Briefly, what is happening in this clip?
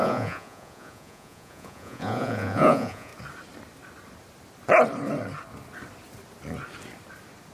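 Sighthounds growling during rough play, in rumbling stretches.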